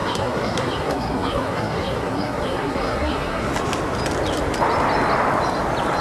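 Outdoor ambience with a short, high call repeated about twice a second, each call dropping in pitch, over a steady background hiss with scattered light clicks; a louder rushing noise comes in about five seconds in.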